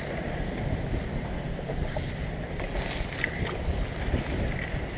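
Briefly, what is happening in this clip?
Wind buffeting the microphone of a chest-mounted GoPro on a boat at sea, a steady low rumble, with waves washing against the hull.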